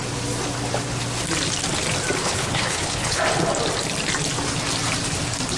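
Hot oil in a tempura fryer sizzling with a steady hiss and many small crackles.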